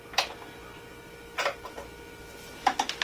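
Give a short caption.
Ratchet of a torque wrench clicking in short strokes while tightening a motorcycle's front axle: scattered sharp clicks.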